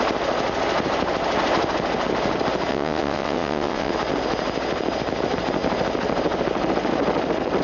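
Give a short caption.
Steady helicopter rotor and engine noise, heard from on board.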